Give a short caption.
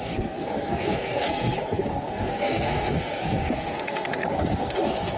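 Wind buffeting the microphone over choppy lake water lapping against a boat hull, a steady rushing noise with irregular gusts.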